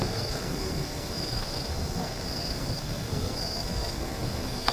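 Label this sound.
insect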